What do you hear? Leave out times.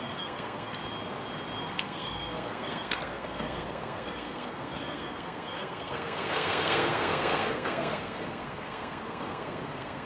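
Steady outdoor ambience of a splashing water fountain and traffic noise.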